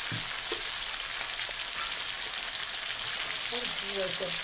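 Small anchovies (netholi) deep-frying in hot oil in a kadai: a steady, dense crackling sizzle.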